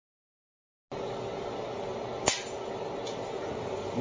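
A shotgun dry-fired at a simulated target: one sharp, loud click about halfway through, over steady room noise that cuts in about a second in.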